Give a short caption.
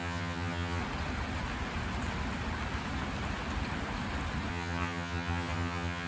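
Steady, even rain falling on a garden's leaves, soil and standing puddles.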